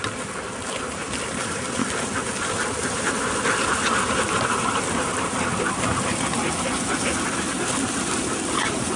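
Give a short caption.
A flock of sheep trotting over a grass pasture.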